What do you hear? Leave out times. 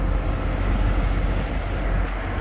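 Steady low rumble of a harbour tugboat's diesel engine working hard to tow a submarine, with the churning of its propeller wash in the water.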